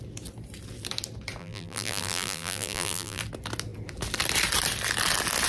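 Small clear plastic bags of diamond-painting drills crinkling in the hands, in irregular crackles that are faint at first and grow louder and busier in the second half.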